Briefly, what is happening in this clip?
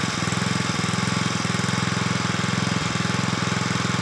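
A small engine running steadily at a constant speed without pause, the kind of power unit that drives the hydraulic pump of a conductor compression press.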